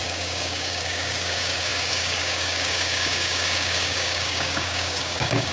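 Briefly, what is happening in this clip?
Chicken pieces sizzling in a hot frying pan as the soy-and-lemon marinade is poured in, over a steady low hum.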